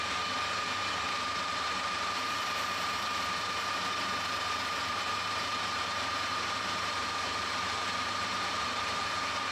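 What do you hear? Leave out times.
Metal lathe running with a steady high whine while its tool, swept by hand on a radius-turning attachment, cuts a convex face on an aluminium knob.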